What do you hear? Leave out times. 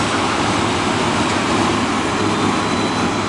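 A tram running past on its rails: a steady rolling rumble of wheels on track with a low hum under it.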